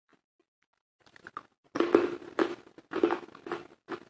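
A person chewing crunchy food close to the microphone: a few faint clicks, then irregular crunching chews starting about two seconds in, roughly two a second.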